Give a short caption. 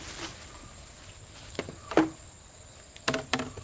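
Steady high-pitched drone of insects.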